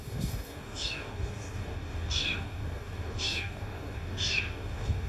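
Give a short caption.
A cat meowing repeatedly.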